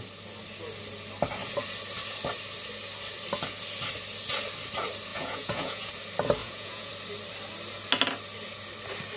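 Chicken pieces sizzling in a frying pan, the hiss growing stronger about one and a half seconds in, with scattered clicks and knocks on top.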